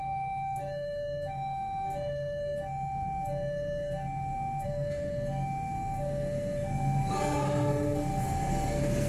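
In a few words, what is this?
freight train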